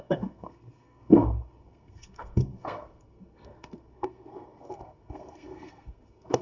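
A cardboard trading-card box being picked up and handled on a table: a thump about a second in, then scattered light knocks and clicks.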